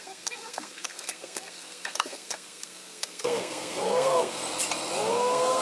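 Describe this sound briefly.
A few scattered light knocks.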